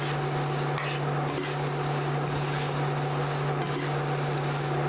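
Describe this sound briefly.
Wooden spatula stirring and scraping dry, crisp thin-poha chivda around a steel pan, a continuous rustle with light scrapes and ticks against the metal. A steady low hum runs underneath.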